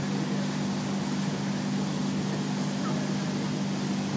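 Motorboat engine running at steady speed under way, a constant low engine tone over an even rush of wind and water noise.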